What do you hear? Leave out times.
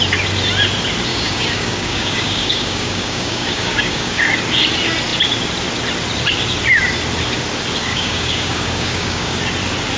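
Wild birds chirping and calling, many short scattered chirps throughout, over a steady low hum.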